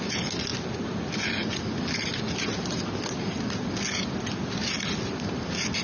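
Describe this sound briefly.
Small scissors snipping notches into dried lontar palm leaf (ental), with quick, irregular clusters of crisp snips.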